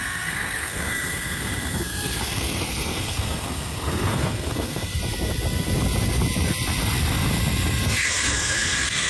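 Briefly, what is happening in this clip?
Zip-line trolley pulleys running along the steel cable.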